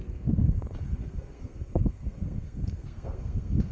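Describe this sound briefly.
Wind buffeting a body-worn camera's microphone on an open pier, mixed with knocks and rustles from handling.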